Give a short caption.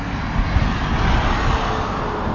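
Road traffic: a motor vehicle running close by over a steady low rumble.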